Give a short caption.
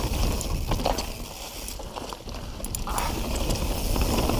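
Mountain bike riding downhill on a dirt trail covered in dry leaves: tyre noise over dirt and leaves with the bike rattling and clicking over bumps.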